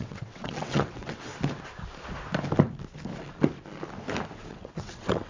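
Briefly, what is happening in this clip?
Hypalon rubber hull skin of a folding kayak being folded over and pressed flat by hand: irregular soft thuds and rubbing of heavy rubber and fabric.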